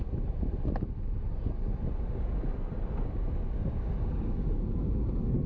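Steady low rumble of tyres and engine inside a moving car's cabin at road speed, with wind on the microphone. A faint click about half a second in.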